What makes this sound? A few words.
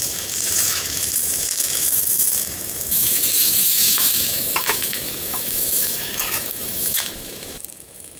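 frying food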